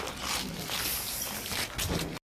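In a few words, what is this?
background noise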